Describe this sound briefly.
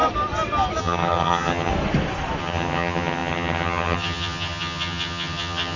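Diesel bus engines idling with a steady low rumble.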